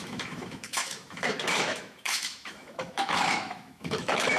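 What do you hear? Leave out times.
A group of children playing a cup rhythm in unison: cups knocked and slapped on the wooden stage floor.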